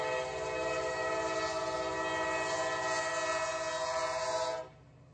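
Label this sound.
train horn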